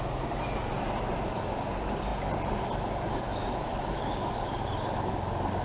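Small trout stream's water rushing steadily over shallows, with a few faint high bird chirps.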